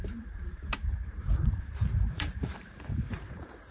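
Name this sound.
trekking pole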